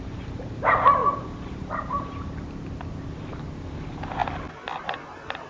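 An animal calling twice, about a second apart: each call is a short falling note that levels off on a held tone. This is heard over a steady low background rumble that stops abruptly near the end.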